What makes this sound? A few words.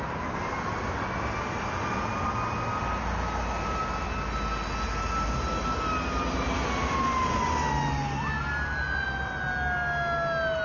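siren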